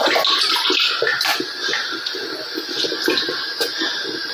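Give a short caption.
A large stainless-steel pot of ogbono soup boiling hard.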